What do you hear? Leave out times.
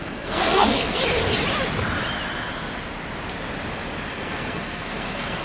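Wind and small waves washing onto a gravel lakeshore: a steady rushing noise.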